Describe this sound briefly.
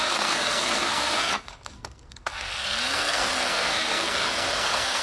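Cordless battery chainsaw cutting through a fallen tree trunk.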